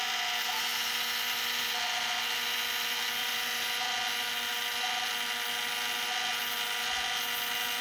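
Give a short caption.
Budget benchtop mini lathe running, with a steady motor and gear whine as the spindle turns a part. The tool cuts metal.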